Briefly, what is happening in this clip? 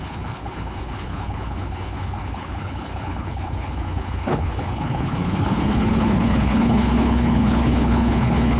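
Diesel engine of a Volvo WXLL rear-loader garbage truck idling.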